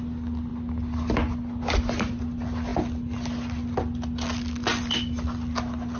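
Small kraft cardboard box being opened by hand: its tuck flaps pulled and folded back, giving irregular scrapes, taps and crinkles, with a few sharper clicks.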